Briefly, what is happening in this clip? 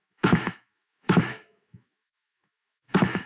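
A series of about ten short, muffled thuds, irregularly spaced, with silence between them.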